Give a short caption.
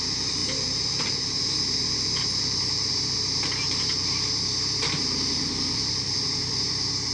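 Swaraj 963 tractor's diesel engine running steadily under load as its S-2216 backhoe digs a trench, with scattered sharp knocks of the bucket against stones. A steady high-pitched drone sits over the engine throughout.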